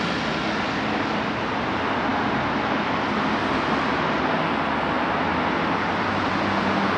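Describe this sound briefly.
Steady rushing road traffic noise.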